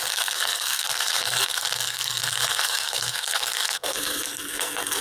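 Sliced okra and onion sizzling and crackling in hot oil in a kadhai, shallow-frying before any spices go in. There is one sharper click about three and a half seconds in.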